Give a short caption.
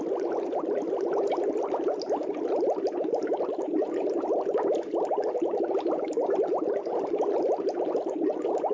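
Steady bubbling of water, a dense even stream of small bubbles and pops.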